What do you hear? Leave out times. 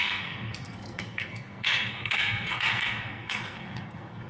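Small toy trucks being handled and set down on a board.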